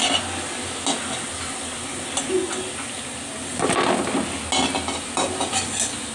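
Gram-flour drumstick-flower fritters deep-frying in a steel kadai, a steady sizzle of the oil, with a metal spatula knocking and scraping against the pan about six times as the fritters are turned and lifted out.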